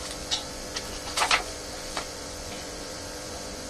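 A few faint, irregularly spaced ticks and clicks over a steady low hum, the strongest about one and a half seconds in.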